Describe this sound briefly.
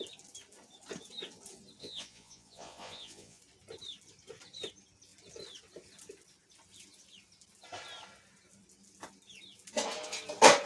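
Chickens clucking and calling close by, in short scattered bursts.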